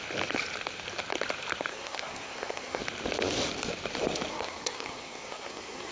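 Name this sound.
water drip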